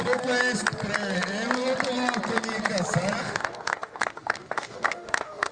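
Scattered audience clapping, sharp irregular claps all through, under a voice holding drawn-out, gliding notes that stops about halfway through.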